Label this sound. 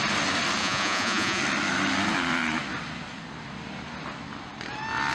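dirt bike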